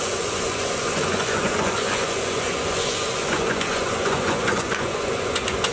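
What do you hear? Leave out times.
Chicken pieces sizzle-frying in hot spiced oil and paste in a pan, with a spoon stirring and scraping.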